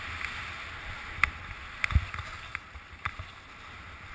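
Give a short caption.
Skis running through deep fresh powder snow, a continuous swishing hiss that starts as the skier pushes off, with wind rumbling on the camera microphone and a few sharp knocks along the way.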